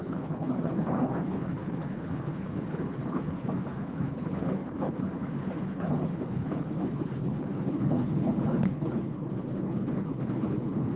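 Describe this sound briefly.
Running noise of a Disneyland Mark VII monorail heard from inside its rear car.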